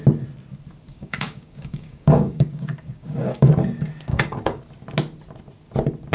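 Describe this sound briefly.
An opening tool prying around the edge of a Samsung Galaxy A14's clipped-in back cover, scraping along the frame.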